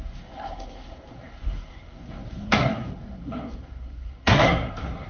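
A few short knocks, like household objects being handled or set down. The two loudest come about three and four and a half seconds in, the second a little longer.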